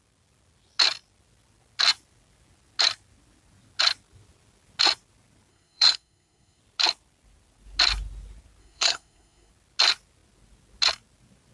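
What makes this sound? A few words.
clock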